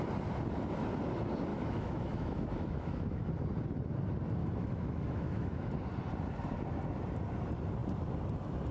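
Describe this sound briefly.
Wind buffeting the microphone over breaking surf, with a High Speed Train (InterCity 125) running past along the sea-wall line behind it. Steady throughout.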